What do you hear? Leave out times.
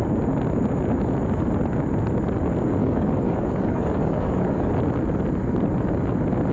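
Steady wind rush and low rumble on an action camera's microphone while riding a RadRover fat-tire e-bike along a paved trail, with the tires rolling on the asphalt.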